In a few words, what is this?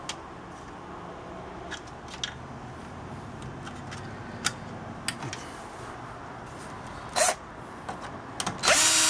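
drill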